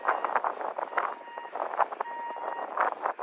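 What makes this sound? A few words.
footsteps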